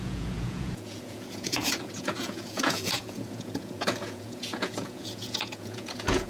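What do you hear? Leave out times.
Kitchen knife cutting an apple into chunks on a wooden cutting board.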